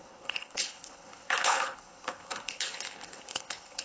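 Art supplies being handled on a table as a marker is set down and a pastel stick picked up: a few sharp clicks and taps, and a short, loud scratchy noise about one and a half seconds in.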